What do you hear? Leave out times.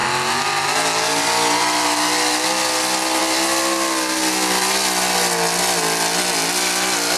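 A 4wd pickup pulling truck's engine running at high revs as it pulls a weight sled.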